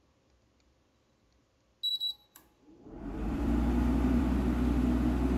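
The Hisense portable air conditioner gives two short beeps and a click, then its compressor kicks in about two and a half seconds in. The compressor starts with a rising low hum and settles into a steady buzzing run, showing it now starts properly on its newly replaced capacitor.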